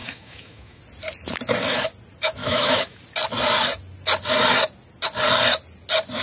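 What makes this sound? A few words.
chainsaw file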